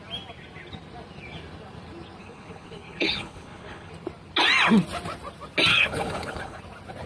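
Feral pigeons' wings flapping in three loud, sudden bursts: a short one just after three seconds in, the loudest at about four and a half seconds, and another near six seconds.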